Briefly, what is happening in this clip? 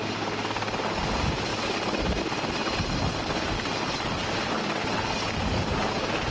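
Marine One, a Sikorsky VH-3D Sea King helicopter, running on the ground with steady rotor and turbine noise.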